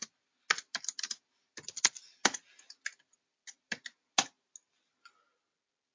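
Typing on a computer keyboard: quick runs of key clicks as a shell command is entered, stopping about four and a half seconds in, with one more lone click near the end.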